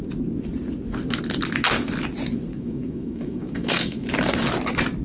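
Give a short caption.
Trading-card pack wrappers crinkling and tearing in irregular bursts.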